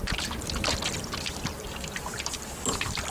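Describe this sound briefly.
Lake water splashing and slapping against the hull of an 11 ft Snark sailboat under way, with many small sharp splashes over a steady rush of water and wind.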